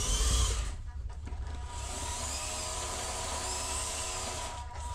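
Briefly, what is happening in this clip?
Small electric drive motors and plastic gearing of an RC-converted 1/16 Bruder Cat compactor whining in four bursts, the pitch rising and falling as the throttle is worked.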